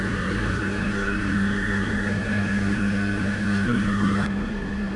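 Car hoist's electric lift motor running steadily under load, a constant hum with a higher whine over it. About four seconds in, the whine drops away and the hum carries on a little quieter.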